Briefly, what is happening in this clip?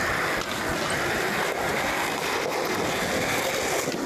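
Skateboard wheels rolling on concrete, broken by sharp clacks of boards popping and landing.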